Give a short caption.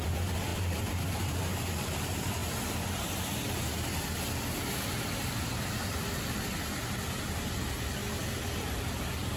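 Rainy city street ambience: a steady wash of wet traffic and rain, with a low rumble of wind buffeting the microphone.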